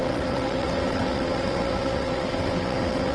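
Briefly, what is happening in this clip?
Toyoda GL5A-63II CNC OD cylindrical grinder running under power with its work head spinning: a steady machine hum with a constant mid-pitched tone over it.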